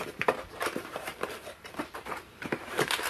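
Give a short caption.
Small gift box being opened by hand.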